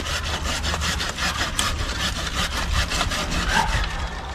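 Hand pruning saw cutting through a tree branch in quick, even back-and-forth strokes that stop shortly before the end.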